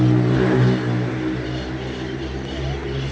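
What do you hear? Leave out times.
A passing engine.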